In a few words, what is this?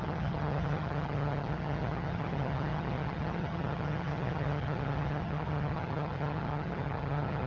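traffic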